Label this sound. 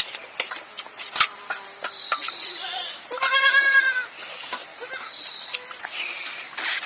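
insects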